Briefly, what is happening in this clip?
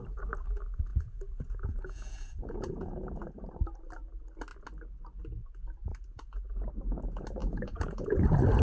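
Water heard from underwater: a steady low gurgling rumble.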